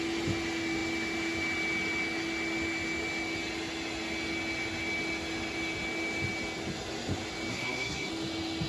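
Ridgid wet/dry shop vacuum running steadily, sucking up the last standing water from the floor of a drained pool. It cuts in suddenly just at the start, with a steady hum and a high whine.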